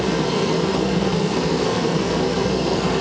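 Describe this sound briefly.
Cessna Silver Eagle's single turboprop engine and propeller running at a steady drone, heard inside the pressurised cabin.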